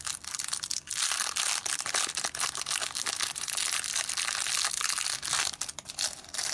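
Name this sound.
plastic wrapper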